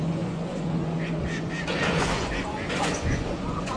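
Hire cruiser's motor running with a steady hum that stops about three seconds in, with a burst of rushing noise shortly before it stops.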